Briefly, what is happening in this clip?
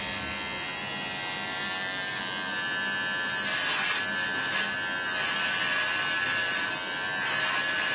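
Cordless electric hair clipper buzzing steadily as it cuts through long hair held against a comb.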